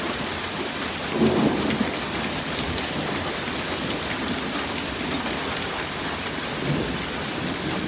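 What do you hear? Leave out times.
Steady rain.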